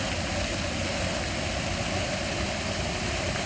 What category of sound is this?
Soundscapes > Urban